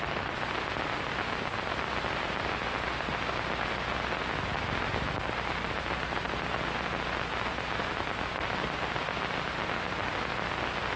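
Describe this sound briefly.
Hiss and crackle of an old archival soundtrack with no program sound: steady noise with scattered clicks and pops and a low mains hum.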